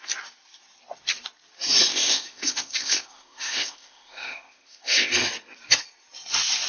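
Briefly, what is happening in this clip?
Close-up eating sounds.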